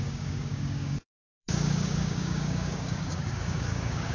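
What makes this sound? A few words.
vehicle engine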